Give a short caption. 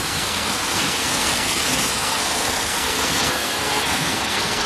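Steady road traffic on a wet multi-lane boulevard: cars and city buses passing, their tyres hissing on the wet pavement.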